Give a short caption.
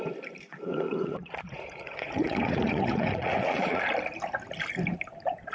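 Water sloshing and bubbling heard underwater as a person swims, in irregular surges.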